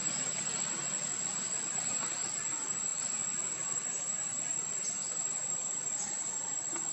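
Insects calling with one steady, high-pitched tone over a constant background hiss, with a few faint short high chirps in the middle.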